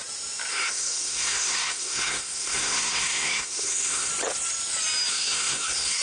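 Angle grinder with a thin cut-off wheel cutting through a car's sheet-steel quarter panel: a high-pitched whine with a hissing scrape, its pitch sagging and recovering as the disc bites in and eases off, with several brief dips along the way.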